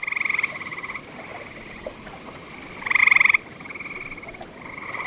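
Frogs calling in pulsed trills: three trills, the loudest about three seconds in, over a faint steady high-pitched tone.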